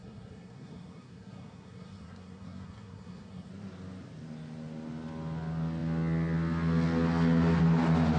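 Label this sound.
vehicle engine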